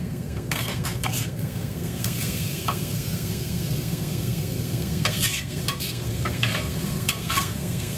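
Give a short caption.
Pork tripe and vegetables sizzling on a hot flat metal griddle while metal spatulas stir them, scraping and clacking against the plate.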